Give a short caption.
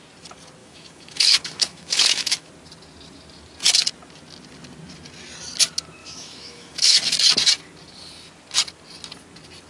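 Sharpie felt-tip marker drawing on a thin vacuum-formed plastic sheet.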